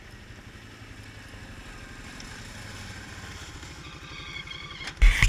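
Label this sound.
ATV engine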